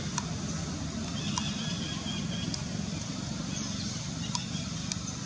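Steady low outdoor rumble, with a few faint scattered clicks and a brief faint chirp about one and a half seconds in.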